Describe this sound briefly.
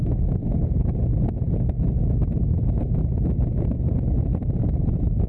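Indian cruiser motorcycle's V-twin engine running steadily at highway cruising speed, mixed with heavy wind rumble on the microphone.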